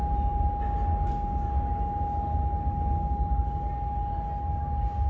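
A single steady high tone held without a break over the low rumble of a subway station.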